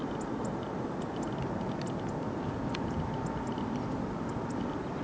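Steady low rumble of a Boeing 737-800's jet engines heard from beyond the airport fence, with faint short high chirps over it.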